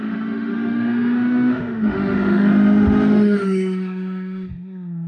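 Rally car engine at high revs, getting louder as it climbs toward the listener. It is loudest about two and a half seconds in, then drops in pitch and fades as the car passes close and pulls away.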